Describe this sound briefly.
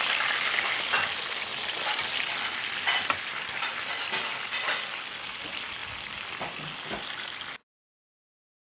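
Chicken frying in hot oil in a nonstick frying pan: a steady crackling sizzle with occasional sharp pops and spatters.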